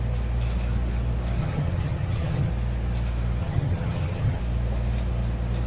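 Steady low hum under faint, irregular scratchy ticks of rough metal threads grinding as a part is screwed into a vape box mod.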